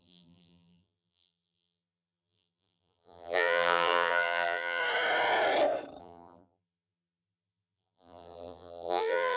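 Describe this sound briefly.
Young African elephant trumpeting.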